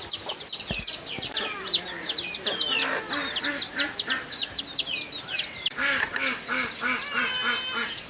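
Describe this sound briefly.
Domestic fowl calling.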